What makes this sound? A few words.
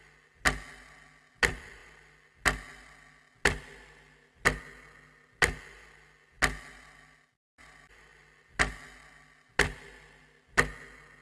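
ticking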